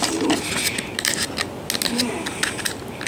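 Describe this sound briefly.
Foil crinkling and tearing, with light clicks of plastic, as the foil seal is peeled off a Kinder Joy egg's plastic half.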